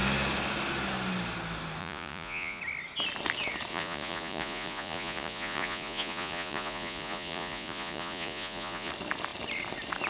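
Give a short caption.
Water pouring from a mini water pump's tube, trickling and splashing onto wet sand with a steady bubbling patter.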